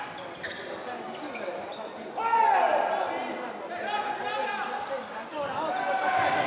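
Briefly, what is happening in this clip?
Handball match play: the ball bounced on the court floor, with many short squeaks gliding up and down in pitch, over players' and spectators' voices.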